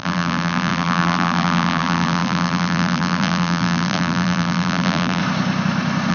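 Farm tractor engine running steadily at low revs while the tractor slowly drags a small wooden shed across the grass.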